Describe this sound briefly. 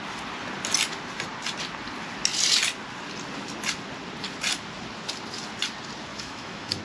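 Bricklaying work with a steel trowel: scattered short scrapes and taps of the trowel on mortar and brick.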